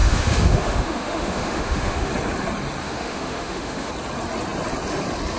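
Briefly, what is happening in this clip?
Small sea waves washing and splashing over shoreline rocks, a steady wash with no distinct breakers.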